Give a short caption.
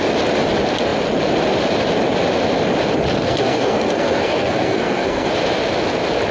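Wind rushing over the microphone of a camera on a moving Suzuki DR350 dirt bike.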